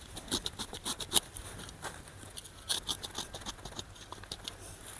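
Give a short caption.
A small metal hand tool scraping and digging into loose soil mixed with compost and dry leaves: a run of irregular short scratches and crunches.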